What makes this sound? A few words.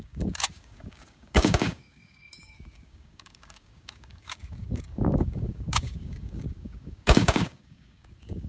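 rifle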